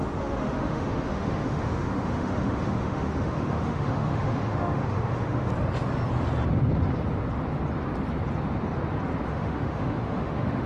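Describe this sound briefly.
Steady outdoor background noise with no clear single source.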